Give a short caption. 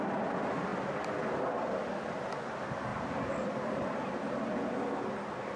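Helicopter flying overhead.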